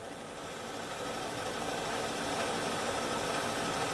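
A machine motor running steadily with a hum and a hiss, growing somewhat louder over the first couple of seconds and then holding steady.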